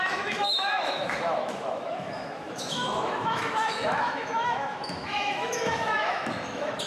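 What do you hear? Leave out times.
A basketball being dribbled on a hard indoor court during play, short sharp bounces among several voices calling out in a large gym.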